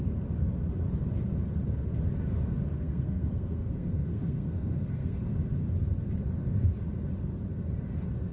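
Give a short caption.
Steady low rumble of tyres and engine heard from inside a moving vehicle's cabin at road speed.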